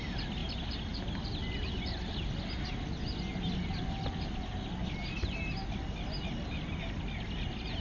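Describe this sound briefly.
Outdoor bird chorus: many small birds chirping and calling in quick, irregular notes over a steady low background noise.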